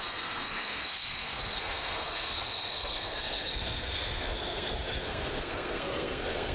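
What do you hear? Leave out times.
Boeing 727's three Pratt & Whitney JT8D turbofans on landing approach.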